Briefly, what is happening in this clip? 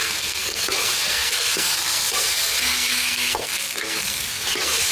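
Snake meat and aromatics stir-frying in hot oil in a metal wok.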